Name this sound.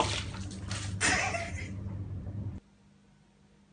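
water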